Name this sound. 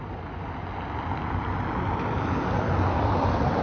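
car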